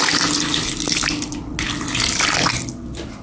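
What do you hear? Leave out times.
Water poured from a glass into the stainless steel bowl of a kitchen robot, splashing onto chickpeas and potato chunks.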